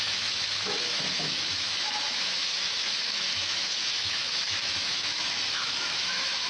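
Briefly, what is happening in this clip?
Sliced pork tongue frying in hot oil in a wok.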